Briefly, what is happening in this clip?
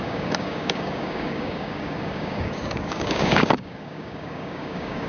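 Steady street traffic noise, with a few light clicks from a plastic takeout container being closed and handled.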